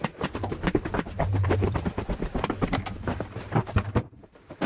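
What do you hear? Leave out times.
Footsteps and handling knocks from a camera carried while walking, a run of irregular clicks and thuds with a low rumble.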